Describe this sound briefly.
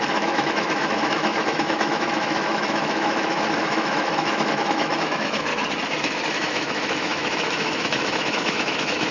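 676P milling machine running, its vertical milling head driving an end mill that cuts steel in a steady, even noise. The head's gearing is noisy with distinct separate knocks, which the owner suspects come from worn gears.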